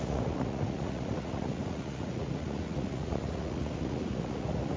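Wind buffeting the microphone, a steady rushing noise that stays heavy in the low end throughout.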